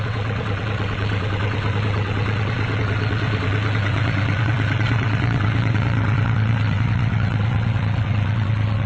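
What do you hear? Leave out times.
Tractor engine running steadily at a constant speed while working a hydraulic sensor-guided inter-row hoe.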